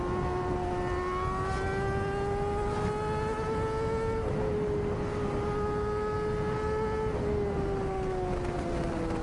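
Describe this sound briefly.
Inline-four sport-motorcycle engine under way, heard from the rider's seat.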